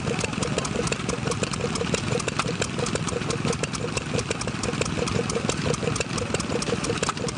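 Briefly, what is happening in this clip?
Small air-cooled single-cylinder stationary engine running steadily with a fast, even firing beat.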